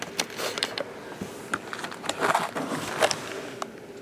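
A shrink-wrapped trading card box being picked up and handled: scattered light clicks and brief rustles of its cellophane wrap.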